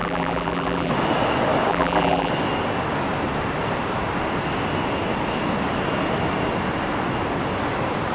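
Jet airliner engine noise: a steady rush that swells slightly about one and a half seconds in, with a faint high whine.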